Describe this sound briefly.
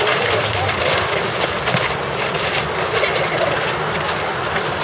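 Distant children's voices over outdoor ambience, with occasional short knocks from soccer balls being kicked and feet on a dirt pitch.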